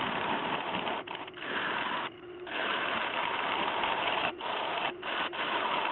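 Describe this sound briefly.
Bowl gouge cutting a spinning dead-ash live-edge bowl on a wood lathe.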